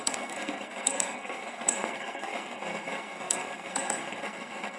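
Computer mouse clicks: about eight short, sharp clicks spaced irregularly, over faint steady hiss.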